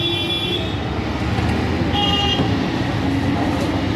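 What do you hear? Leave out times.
Steady traffic rumble of a busy street, with several short vehicle horn toots and sharp clicks of a spoon knocking against steel pots.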